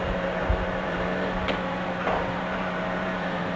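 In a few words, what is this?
construction machinery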